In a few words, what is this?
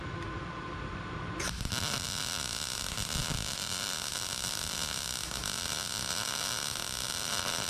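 welder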